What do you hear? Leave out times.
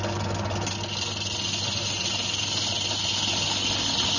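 Drill press running with a steady hum.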